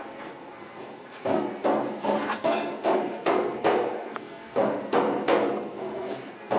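Hammering: a steady run of sharp, ringing knocks, about three a second, starting about a second in after a couple of lighter taps.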